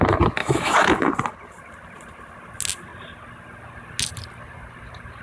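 A bag being rustled and handled close to the microphone as small toy accessories are packed into it, a loud crinkly burst lasting over a second, followed later by two single sharp clicks.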